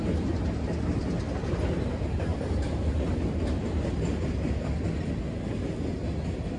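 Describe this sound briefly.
Freight cars of a long train rolling past at speed: a steady rumble of steel wheels on the rails, with faint clicks scattered through it.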